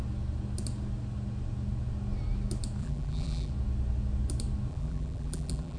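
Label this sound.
computer mouse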